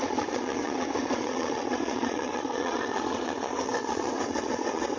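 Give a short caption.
A boat's engine running steadily under way, mixed with the rush of the churning wake water behind the stern.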